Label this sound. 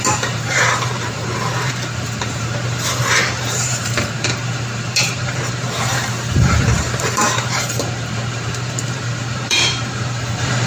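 sizzling oil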